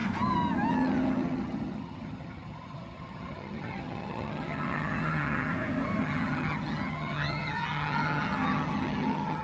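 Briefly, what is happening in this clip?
Park crowd voices and shouts over a low rumble from a steel roller-coaster train running along its track.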